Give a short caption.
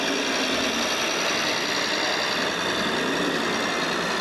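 Radio-controlled model trucks running, with truck-engine sound and a whine that rises and falls in pitch as they drive.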